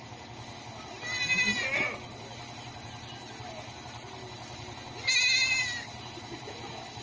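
A goat bleating twice, two short wavering calls about four seconds apart, the second one louder.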